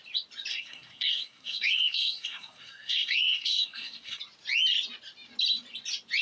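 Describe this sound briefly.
Caged zebra and Bengalese finches calling.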